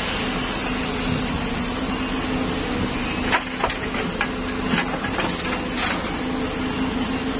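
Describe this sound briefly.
Cat 320B hydraulic excavator's diesel engine running steadily under work.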